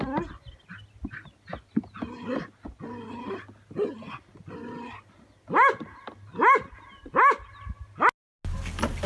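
Goat kids bleating again and again, faintly at first, then four loud bleats about a second apart in the second half. Just before the end the sound cuts to a steady hiss.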